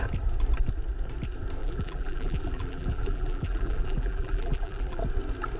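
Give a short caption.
Underwater ambience recorded by an action camera in its housing: a steady, muffled low rumble of water, with many small sharp clicks and crackles scattered throughout.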